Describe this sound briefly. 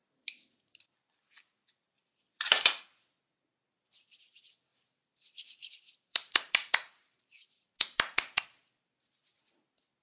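Glitter kinetic sand being pressed and scraped into a hinged plastic toy mold by hand: intermittent crackly scratching and rustling, broken by several loud, sharp clicks of the plastic.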